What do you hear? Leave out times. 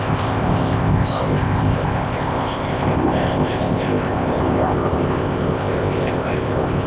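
An engine running steadily with a low, even hum, under scattered chatter from people nearby.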